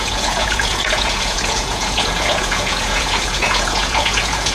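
Steady hiss of running water, with a single light click about a second in.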